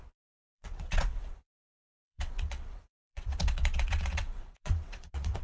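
Computer keyboard typing in about six short bursts of rapid key clicks, with dead silence in between.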